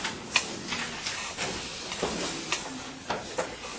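Irregular small knocks and clicks, about a dozen, over faint room noise.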